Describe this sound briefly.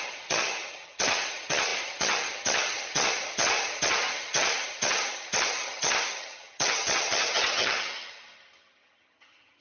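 KJ Works Colt Hi-Capa gas blowback airsoft pistol firing about forty shots in quick succession, each a sharp crack with a short ringing tail. The pace picks up as it goes and ends in a rapid string of shots before the magazine runs dry.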